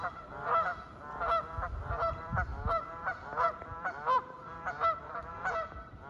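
Canada geese honking, several birds calling over one another at about two honks a second. A brief low rumble sits under the calls about one and a half to two and a half seconds in.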